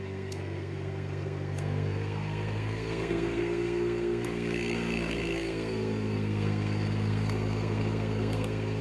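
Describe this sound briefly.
Electric-motor rig spinning a 7.5 hp three-phase motor set up as an alternator, running with a steady mechanical hum.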